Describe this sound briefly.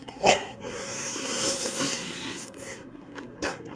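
Close-up eating sounds of black grapes being bitten and chewed, with many small wet pops and clicks.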